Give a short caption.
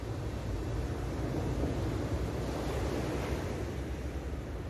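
Sea waves breaking and washing onto a beach.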